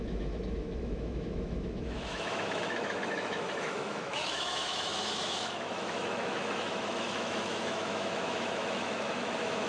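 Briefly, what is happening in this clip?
Fiat-Allis AD14-C crawler dozer's diesel engine running at full power under heavy load, pushing on hard ground.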